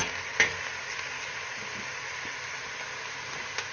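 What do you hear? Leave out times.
Chicken pieces sizzling steadily as they fry in oil in a stainless steel pot.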